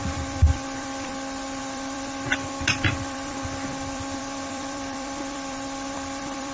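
Steady electrical hum, with a low thump about half a second in and a few short clicks around two and a half seconds in.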